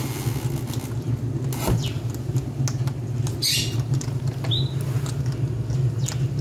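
Baby hedgehogs chewing hard pellet food from a bowl: scattered small crunches and clicks, with one louder sharp noise about three and a half seconds in. A steady low hum runs underneath.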